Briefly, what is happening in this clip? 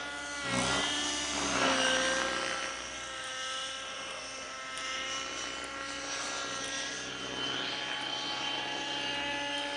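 Motor of a radio-controlled model aircraft in flight: a steady, high whine overhead.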